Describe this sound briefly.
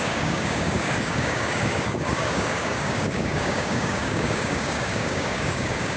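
Stormy sea surf breaking and washing on the shore, with wind buffeting the microphone.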